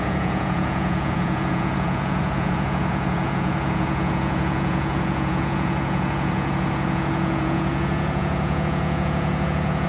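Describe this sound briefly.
Mobile crane's diesel engine running steadily while it hoists a suspended steel cradle.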